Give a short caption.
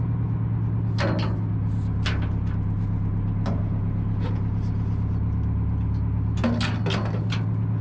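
A boat's engine running steadily at low speed, a deep even hum, with a few short knocks and clunks as the mooring gear is handled at the bow.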